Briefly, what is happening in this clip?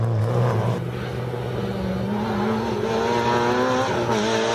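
Small rally hatchbacks' petrol engines (a Peugeot 205, a Citroën, a Renault Clio) revving hard on a special stage, one car after another. The engine note climbs and drops again and again through gear changes and lifts off the throttle, with abrupt cuts from one car to the next.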